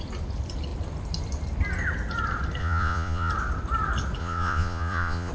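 A bird calling faintly: a quick run of about seven short, falling notes lasting nearly four seconds, starting about one and a half seconds in.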